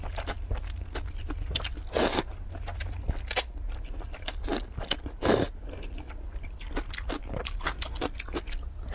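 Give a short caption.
Close-miked eating of a bowl of cold noodles with chopsticks.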